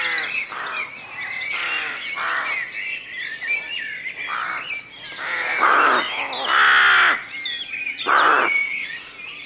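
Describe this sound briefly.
A rook colony calling.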